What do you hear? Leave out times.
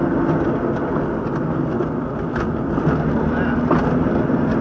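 Triumph TR7's engine running steadily, heard from inside the cabin while driving.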